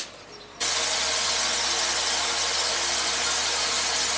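Kitchen tap running from its spray head into a stainless steel pot in the sink, a loud steady rush of water that starts abruptly about half a second in.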